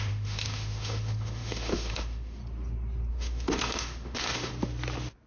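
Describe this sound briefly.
Rustling and crinkling of grocery packaging and a cloth tote bag as a hand moves boxes around inside it, in several short bursts over a low steady hum.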